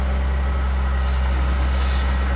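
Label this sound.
diesel engine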